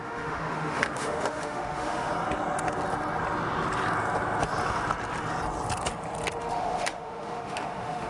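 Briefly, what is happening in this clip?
A steady engine-like hum with several held tones. Over it come scattered sharp clicks and light scrapes from a caulk gun squeezing roofing sealant onto asphalt shingles.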